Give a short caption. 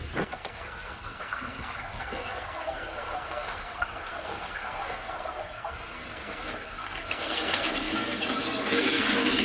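Water splashing and sloshing as it is poured over mashed sprouted wheat in a cloth-lined basin and stirred by hand.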